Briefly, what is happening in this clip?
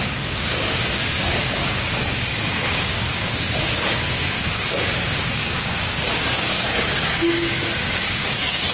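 Radio-controlled truggies running on an indoor dirt track: a steady hiss of motors and tyres echoing through a large hall, with a few light ticks.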